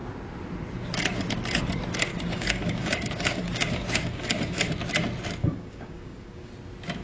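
Juki DDL-8700H industrial single-needle lockstitch sewing machine stitching slowly through thick, multi-layer dog-collar webbing: a low motor hum with a steady run of about three to four stitch clicks a second, starting about a second in and stopping with a soft thump a little after the middle.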